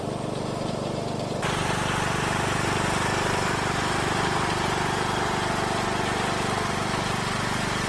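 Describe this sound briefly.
Ride-on lawn tractor engine running steadily, just after a key start. Its tone changes abruptly a few times.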